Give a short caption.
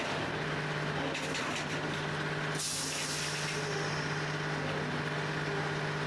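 Heavy diesel machinery running: a crawler bulldozer's engine hums steadily as it pushes rubble, with scattered knocks. After a sudden cut, a dump truck's engine runs louder while its bed is raised to tip its load.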